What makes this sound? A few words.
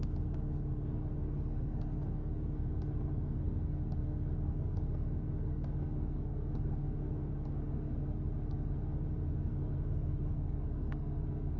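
diesel engine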